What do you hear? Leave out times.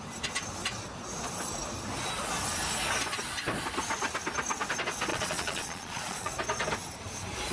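Construction site noise: a steady hiss with many metallic clanks and knocks.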